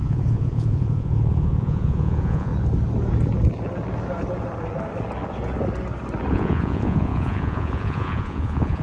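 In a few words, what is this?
boat engine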